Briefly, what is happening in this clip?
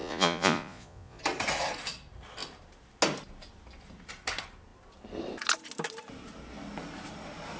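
Thin sheet of wood veneer being handled, bent and pressed down by hand on a wooden dresser top: irregular crackles, taps and knocks with some rubbing.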